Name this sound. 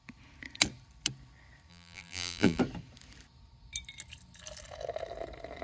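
beer can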